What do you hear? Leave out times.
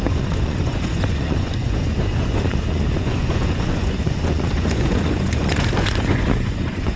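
Heavy wind buffeting the microphone over the steady rumble and rattle of a mountain bike rolling fast down an off-road trail, with scattered small knocks.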